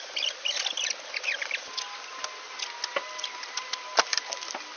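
Masking tape being unrolled and pressed down along a van's wheel arch: faint, irregular crackling with small ticks.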